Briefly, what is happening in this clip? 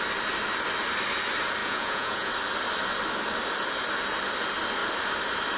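Handheld electric hair dryer blowing steadily, a constant airy hiss with a faint steady high whine in it.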